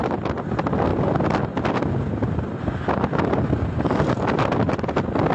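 Wind buffeting a phone's microphone from a moving vehicle, in rapid gusts over a steady road and engine rumble.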